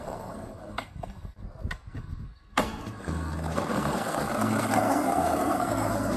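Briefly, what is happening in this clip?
Skateboard wheels rolling over rough concrete and asphalt.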